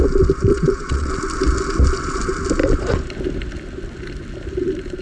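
Underwater sound picked up through a camera's waterproof housing: muffled water movement with scattered sharp clicks and knocks, easing off and growing quieter about three seconds in.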